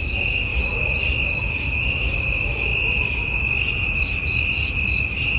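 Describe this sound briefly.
A chorus of crickets chirping: a steady high trill runs throughout.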